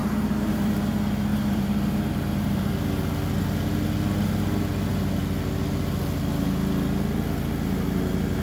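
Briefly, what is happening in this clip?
Cub Cadet XT3 riding lawn tractor's engine running steadily under load while mowing tall grass and weeds. Its pitch dips and recovers slightly now and then.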